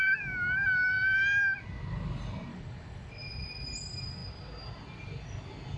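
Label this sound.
cat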